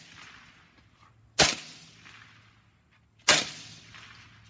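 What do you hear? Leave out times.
LWRCI Individual Carbine Enhanced in 5.56 with a 14.7-inch barrel, fired through a SilencerCo Saker 556 suppressor with its gas system set to suppressed.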